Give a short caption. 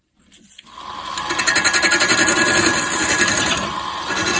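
Wood lathe turning a wooden blank.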